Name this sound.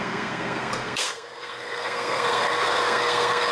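metal lathe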